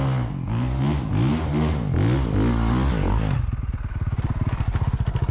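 Honda CRF450 dirt bike's single-cylinder four-stroke engine revving up and down repeatedly on a steep dirt climb. About three seconds in it drops to a fast, even pulsing idle as the bike goes over.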